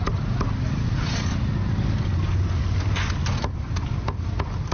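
Cleaver chopping roast meat: a string of sharp, irregularly spaced knocks, with a brief hiss about a second in. Steady street-traffic rumble underneath.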